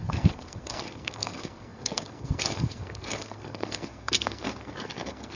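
Footsteps of people walking on rocky dirt and gravel ground, an irregular series of short crunching steps.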